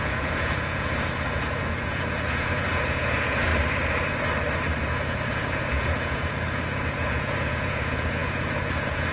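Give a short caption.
Harley-Davidson FXRDI motorcycle's V-twin engine running steadily under way, with a low, pulsing exhaust note and road and wind noise.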